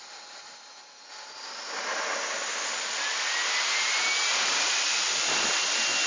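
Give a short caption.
JetCat P60 model jet turbine running with a steady high whine at idle.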